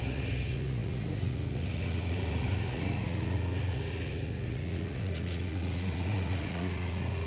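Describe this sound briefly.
Walk-behind rotary lawn mower's small petrol engine running steadily while mowing.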